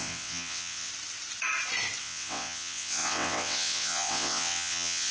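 Steel spoon stirring and scraping onions and capsicum in a metal kadai, in several irregular strokes over a steady sizzle of frying oil, as chilli powder and pepper are worked into the vegetables.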